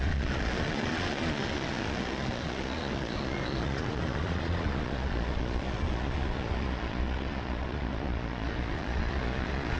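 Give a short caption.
Wind gusting on the phone's microphone with a heavy low rumble, over the steady wash of surf on a rocky shore.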